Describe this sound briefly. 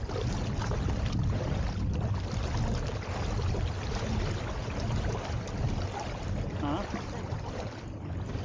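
Wind rumbling on the microphone over water rushing and splashing along a pedal-driven kayak's hull as it moves across the lake.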